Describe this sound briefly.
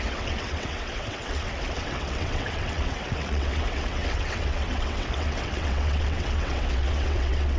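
Shallow stream running over stones, a steady trickling rush of water.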